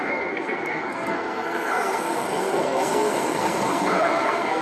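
Steady murmur of a crowd in a large hall, with short whines, some of them gliding in pitch, from a radio-controlled Hitachi excavator's hydraulics and motors as it swings its bucket.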